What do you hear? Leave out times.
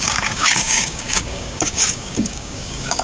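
Coarse salt being rubbed by hand onto raw, scaled tilapia pieces in a basin: irregular gritty crunching and scraping of salt grains against wet fish skin.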